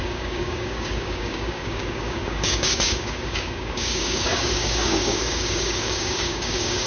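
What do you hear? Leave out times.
Harbor Freight quick change airbrush spraying paint.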